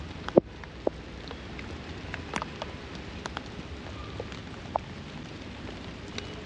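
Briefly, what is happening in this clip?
Steady rain hissing, with scattered sharp ticks of drops striking nearby surfaces.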